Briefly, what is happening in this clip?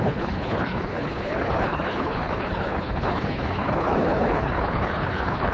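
Heavy wind rushing over the microphone of a camera on a moving motorcycle, with the bike's engine and road noise blended underneath.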